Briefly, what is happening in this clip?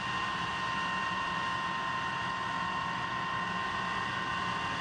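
De Havilland Venom's single de Havilland Ghost turbojet running on the ground: a steady high whine over a broad jet rush.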